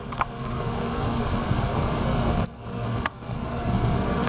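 Electrical arcing from a 13.8 V bench supply lead shorted against a motherboard's Northbridge chip: a steady sizzling hiss with a few sharp crackling snaps, dropping out briefly and coming back with a snap near the middle. The sizzle comes with the thermal paste on the chip burning up.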